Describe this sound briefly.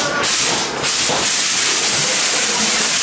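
Hissing special effects on an earthquake-themed subway dark ride.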